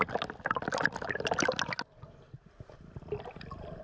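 Water splashing and gurgling at the surface as a snorkeler dips under. About two seconds in it gives way to quieter, muffled underwater noise with scattered faint clicks.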